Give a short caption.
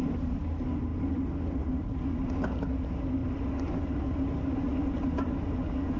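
Steady wind rush and road rumble on a bicycle-mounted camera's microphone while riding at time-trial speed.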